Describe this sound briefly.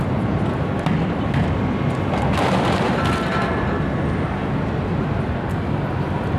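Steady noise from a large outdoor student cheering section between chants.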